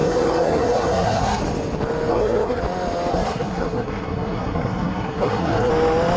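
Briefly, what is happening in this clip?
Cosworth engine of a Fiesta Proto 4x4 off-road racing car, heard from inside the cockpit at race pace.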